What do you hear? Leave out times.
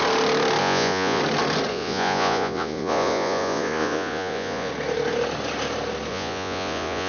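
Woodland Mills WC68 PTO wood chipper, driven at 540 RPM by a Kubota B2601 compact tractor's three-cylinder diesel, chewing through branches fed into its hopper. The engine holds a steady drone underneath while the chipping noise swells and eases several times as branches go through.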